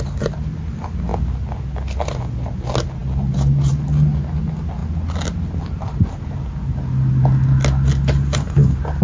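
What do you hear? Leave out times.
Rabbits chewing raw red cabbage up close: a quick, irregular run of crisp crunches as their teeth bite through the leaves.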